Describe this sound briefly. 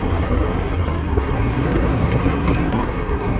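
Yezdi Scrambler's 334 cc single-cylinder engine running as the motorcycle rides along, with wind and road noise.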